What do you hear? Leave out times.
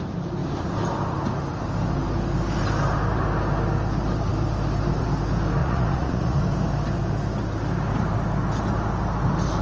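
Diesel truck engine running steadily while driving, heard from inside the cab.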